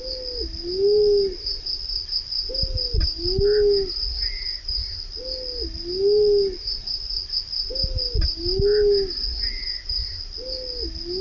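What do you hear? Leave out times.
Black-naped fruit dove calling: a low two-note hoot.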